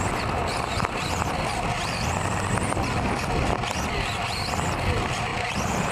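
Onboard sound of a radio-controlled touring car racing, its electric motor whine gliding up in pitch several times as it accelerates, over a steady rushing noise of the running gear.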